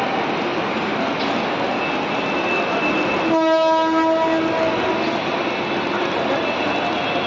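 A suburban electric local train's horn sounds once, a single steady pitched blast of about a second and a half, starting about three seconds in. It sits over a steady loud din of the station and its standing trains.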